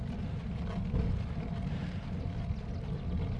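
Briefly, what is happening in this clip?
Wind buffeting the microphone of a camera on a road bike during a climb: a heavy low rumble that rises and falls in gusts, with a faint steady hum above it.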